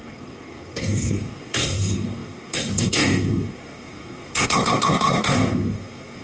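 Kitchen clatter: a spoon knocking and scraping in a metal cooking pot in five short bursts, with a quick run of sharp clicks about halfway through.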